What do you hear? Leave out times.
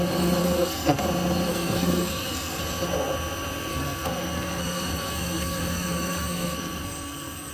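Wood lathe running with a brass bar spinning in its chuck while a hand-held turning tool hollows the bar's end: a steady motor whine under the scraping of the tool on the brass.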